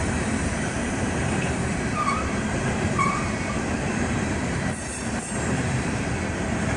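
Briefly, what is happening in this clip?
A BNSF coal train's freight cars rolling steadily past, a continuous rumble of steel wheels on rail.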